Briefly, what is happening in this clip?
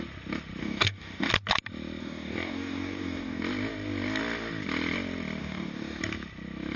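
Dirt bike engine revving up and down, the pitch rising and falling as the rider works the throttle.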